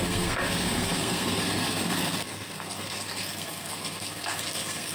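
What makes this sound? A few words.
wok cooking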